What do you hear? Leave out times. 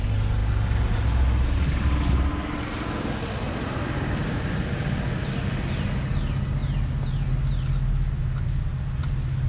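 Steady low hum of a mobility scooter driving along a paved path.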